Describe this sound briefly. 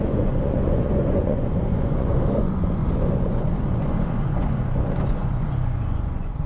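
Yamaha MT15's single-cylinder engine running at high, steady revs at speed, with heavy wind noise on the microphone.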